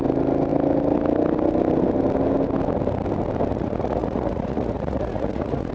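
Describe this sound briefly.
Motorcycle engine heard from the rider's seat while climbing, its pitch rising in several pulls under acceleration and dropping back between them, over steady wind and road noise.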